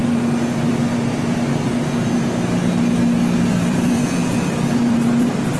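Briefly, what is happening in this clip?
Steady hum and whir of a chiller plant room's running machinery: water chillers and electric motor-driven circulating pumps. A low two-tone drone sits under an even mechanical rush, swelling and easing slightly.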